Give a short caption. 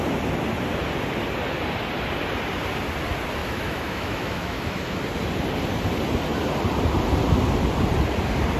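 Ocean surf breaking and washing up a sandy beach.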